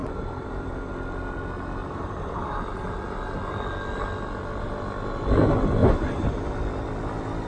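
Motor scooter running along at road speed: a steady engine drone mixed with wind and road noise, with a brief louder swell about five and a half seconds in.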